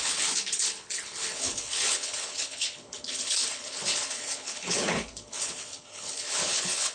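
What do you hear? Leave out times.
Thin plastic food bags rustling and crinkling as pastries are bagged by hand, with irregular knocks and clatters of a plastic container and tray against a wooden table.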